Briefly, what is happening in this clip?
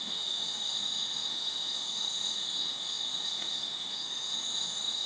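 Chorus of night-calling insects.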